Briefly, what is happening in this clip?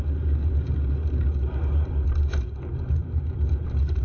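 Steady low rumble of wind buffeting the microphone of a camera on a moving bicycle, with road traffic noise mixed in.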